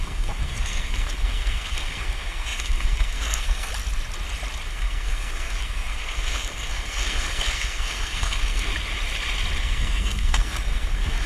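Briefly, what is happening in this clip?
Sea kayak paddled through choppy sea: water splashing and rushing along the hull as the bow cuts through waves and the paddle blades dip, swelling and fading with each wave, over a steady low rumble.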